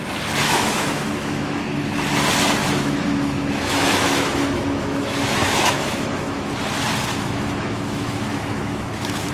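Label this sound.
motorboat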